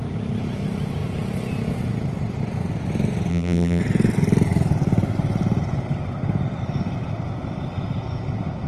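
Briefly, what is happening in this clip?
Road traffic passing close by.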